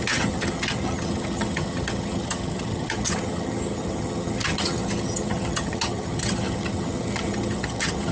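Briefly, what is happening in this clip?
Scattered light clicks and taps as electrode clips are pressed onto and lifted off the wires of a beehive frame, over a steady low electrical hum from the transformer driving current through the wires to melt them into the wax foundation.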